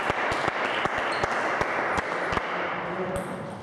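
Brief clapping after a table tennis rally ends, dying away near the end. Through it come light, irregular clicks of a celluloid table tennis ball bouncing.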